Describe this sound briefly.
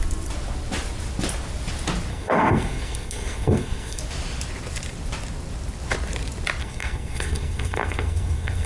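Scattered small clicks and handling noises.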